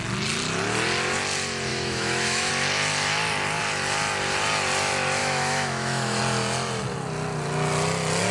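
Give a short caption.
Modified mini pulling tractor's engine running at high revs under load as it drags a weight-transfer sled, its pitch wavering and dipping with the load.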